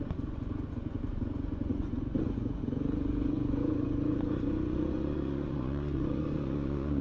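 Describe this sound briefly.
Dirt bike engine running steadily under way.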